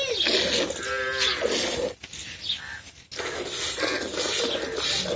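A cow moos twice, briefly, in the first two seconds. Over it and after it comes the rhythmic hiss of milk squirting into a steel pot as the cow is milked by hand.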